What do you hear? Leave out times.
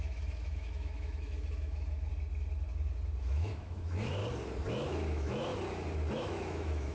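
Custom Jeep's 350 Chevy V8 running steadily through its Magnaflow dual exhaust, a continuous low rumble.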